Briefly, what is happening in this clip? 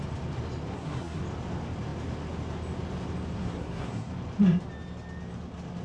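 Mercedes-Benz OM904LA four-cylinder diesel of a MAZ 206 city bus running steadily under way, heard from inside the passenger cabin with road noise.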